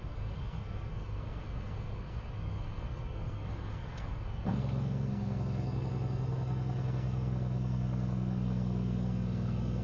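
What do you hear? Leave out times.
Cat C15 diesel in a Peterbilt 389 semi truck pulling under throttle.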